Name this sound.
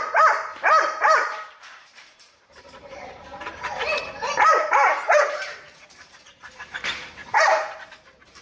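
dog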